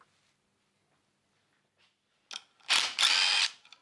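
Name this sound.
power tool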